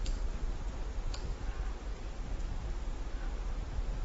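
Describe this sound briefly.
Computer mouse button clicking: about seven single, sharp, scattered clicks, faint over a steady low hum.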